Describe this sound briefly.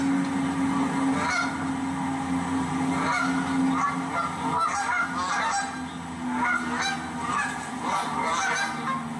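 A large flock of Canada geese on the ground: many birds honking, clucking and quarreling at once, in an overlapping, sporadic rhythm with no pause.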